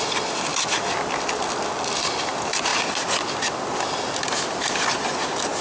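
Small cardboard box of a new oil filter being opened by hand: irregular sharp clicks and rustles of the flaps and packaging.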